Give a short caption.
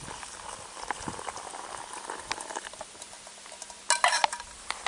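Oatmeal and water in a camp pot being cooked and stirred: a soft wet hiss.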